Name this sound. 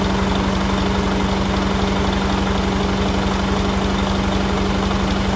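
bus engine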